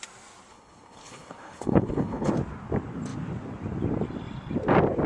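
A quiet couple of seconds, then wind buffeting the microphone from about one and a half seconds in, an uneven low rumble and rustle that grows louder near the end.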